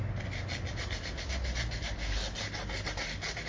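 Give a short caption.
Sandpaper rubbed by hand around the inside of a metal headlight reflector: quick back-and-forth scratching strokes, roughing the reflective coating off down to bare metal so it will take solder.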